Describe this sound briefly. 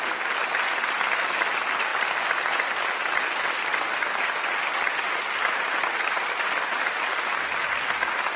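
Audience applauding.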